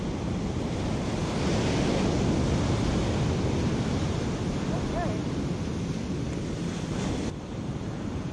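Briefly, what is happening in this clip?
Heavy ocean surf breaking and washing up the beach, with wind buffeting the microphone.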